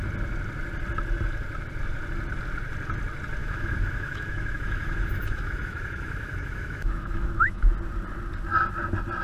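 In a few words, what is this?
footsteps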